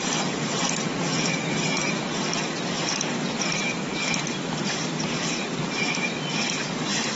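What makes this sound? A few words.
fishing reel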